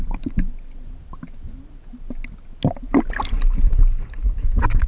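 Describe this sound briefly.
Pool water sloshing and gurgling around a camera in a waterproof housing at the surface, with irregular knocks and thumps.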